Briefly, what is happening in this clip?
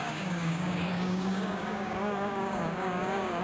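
Autocross race car engines on a dirt track, revving up and falling back again and again through gear changes and corners as the cars race.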